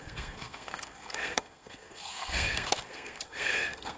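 A few light clicks from a hand working a cast-iron stove-top plate, then two short breathy sniffs, each under a second long.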